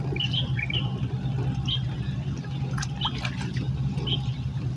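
Scattered short, high chirps of small birds, about one a second, over a steady low hum, with a few faint clicks and drips of water.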